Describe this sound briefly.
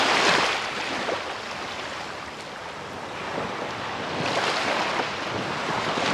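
Sea waves breaking on a beach.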